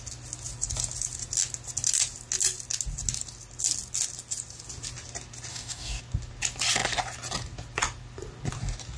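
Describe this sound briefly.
A pack of 1992 Fleer Ultra Series 2 baseball cards being torn open.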